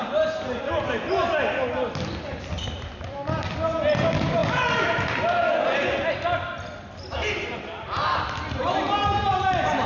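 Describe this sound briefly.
Futsal players calling and shouting to each other in an echoing sports hall, with repeated thuds of the ball being kicked and bouncing on the wooden court.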